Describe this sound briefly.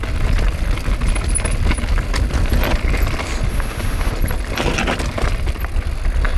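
Mountain bike riding down a rough dirt singletrack: tyre noise and the bike rattling over bumps, with a few louder clatters.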